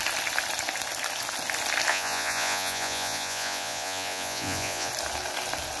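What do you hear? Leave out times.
Chopped onions sizzling and crackling in hot oil in a stainless-steel pot, freshly added and starting to fry.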